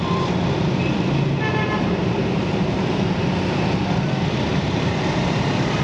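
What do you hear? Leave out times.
A motorcycle riding through dense traffic: a steady engine hum and road noise.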